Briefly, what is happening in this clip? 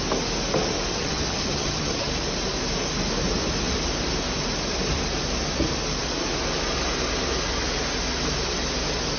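Steady hissing noise of running factory machinery.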